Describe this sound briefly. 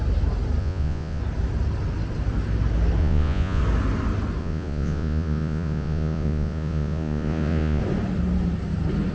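Steady low engine rumble from a tour boat passing on the river, mixed with road traffic.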